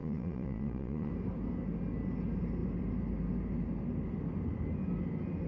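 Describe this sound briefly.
Boeing 777 freighter taxiing with its two jet engines at low thrust: a steady low rumble with a faint high whine over it.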